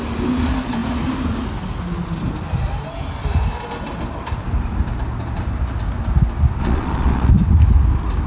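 Sterling LT7500 rear-loader garbage truck's diesel engine running as the truck drives along, a steady low rumble with a louder knock a little before the end.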